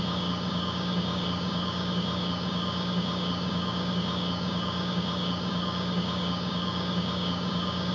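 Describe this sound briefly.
A steady, unchanging hum with a high whine and hiss over it.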